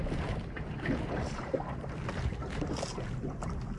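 Small fishing boat's outboard motor running steadily with a low rumble, with wind buffeting the microphone and scattered small clicks and knocks.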